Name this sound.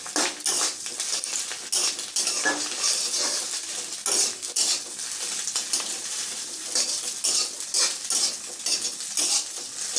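frying noodles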